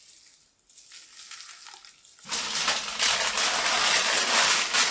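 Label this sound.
granola pouring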